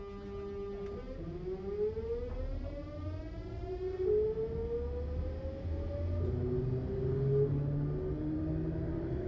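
Sotetsu New 7000 series electric train's VVVF inverter whining as the train pulls away under low running rumble: a steady tone for about a second, then several tones gliding upward together as it accelerates, the pattern shifting to stepped rising tones about five and a half seconds in.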